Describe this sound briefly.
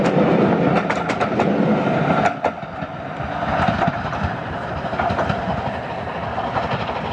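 LNER A4 three-cylinder steam locomotive and its coaches passing close by: the rumble and clatter build as the engine approaches.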